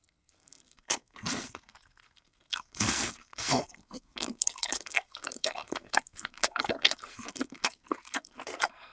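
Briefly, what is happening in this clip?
Close-miked eating of raw squid and octopus: wet chewing and crunching.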